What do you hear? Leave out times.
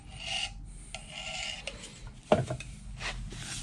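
A small thumb-pump oil can squirting oil in several short strokes onto a machined cast-iron surface.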